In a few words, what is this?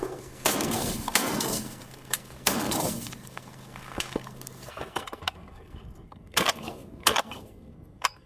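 goose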